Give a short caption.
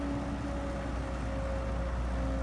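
Caterpillar E120B hydraulic excavator running, its diesel engine steady with a hydraulic whine that shifts slowly in pitch as the boom and bucket move.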